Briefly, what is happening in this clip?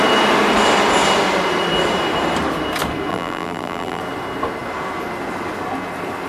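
St. Petersburg metro train, including an 81-723.1 car, pulling out of the station.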